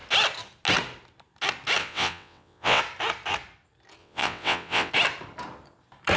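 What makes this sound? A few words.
screwdriver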